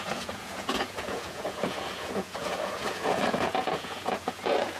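Latex balloon being handled and pressed with both hands into wet acrylic paint on a canvas: soft rubbing with irregular small crackles and clicks. It starts abruptly just after the beginning and grows busier in the second half.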